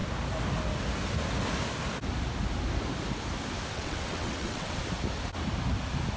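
Rough sea in a storm surge: heavy surf breaking and washing, with gusting wind buffeting the microphone as a low rumble. The hiss of the surf swells about one and a half seconds in.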